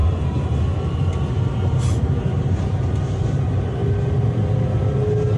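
Running sound inside a JR West 227 series electric train's motor car: a steady low rumble of wheels on rail with faint steady tones from the Toshiba IGBT inverter-driven traction motors, and a brief click about one and a half seconds in.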